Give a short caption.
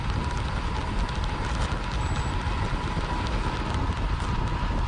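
Wind buffeting the microphone of a bicycle-mounted action camera while riding at race speed, mixed with road and tyre rumble. A steady high whine sits under the rush.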